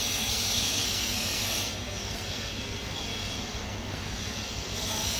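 Steady, loud low machinery drone, with a high hiss over it that cuts out about one and a half seconds in and comes back near the end.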